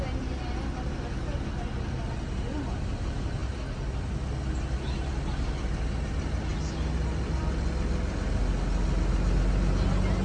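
Bus engine and road noise heard from inside the driver's cabin while cruising on a highway: a steady low engine drone with tyre and wind rush, the drone growing a little louder near the end.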